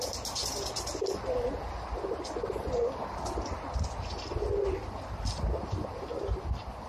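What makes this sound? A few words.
pigeon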